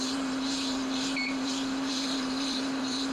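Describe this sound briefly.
Hot air rework station blowing steadily, an even hiss of airflow over a constant low hum, while heat is reflowing the solder under a replacement U5600 touch IC so that the chip drops into place.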